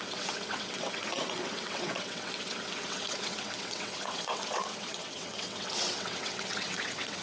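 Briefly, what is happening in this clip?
Squid adobo simmering in its ink, vinegar and sugar sauce in a pan on a gas stove: a steady bubbling hiss, with a few sharp knocks of utensil or pan.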